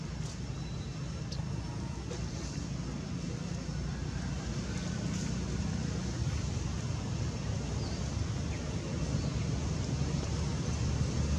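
Steady low outdoor rumble, growing slightly louder toward the end, with a few faint, brief high chirps above it.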